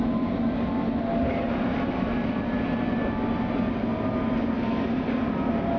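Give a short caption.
A London Underground S Stock train heard from inside the carriage while it runs, a steady rumble under several electric traction whines that slowly rise in pitch as the train gathers speed.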